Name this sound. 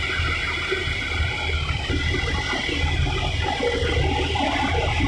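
bus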